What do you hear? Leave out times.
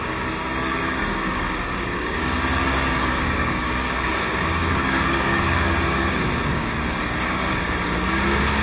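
Paramotor engine running in flight, its pitch rising and falling again and again as the throttle is opened and eased off, over a steady rush of air.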